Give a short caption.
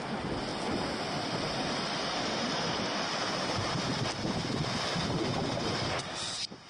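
Steady rushing of wind and rain.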